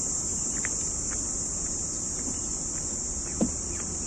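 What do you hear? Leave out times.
A dense insect chorus: one steady, high-pitched shrill that never breaks or changes, with a few faint taps beneath it.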